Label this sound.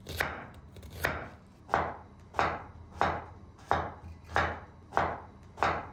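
knife chopping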